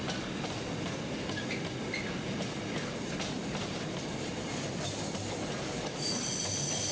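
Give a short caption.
A train running through the station with steady rumbling wheel and rail noise.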